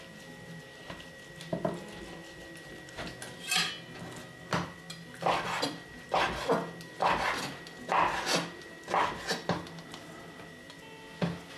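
Chef's knife slicing raw moose meat into thin strips across the grain and knocking on a wooden cutting board: a quick run of sharp knocks from about three and a half to nine and a half seconds in, with a few single knocks before and after.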